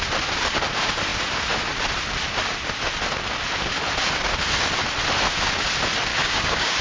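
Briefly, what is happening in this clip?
Heavy wind rush on the microphone of a camera riding on a 1999 Yamaha YZF-R6 motorcycle at road speed, with the bike running underneath.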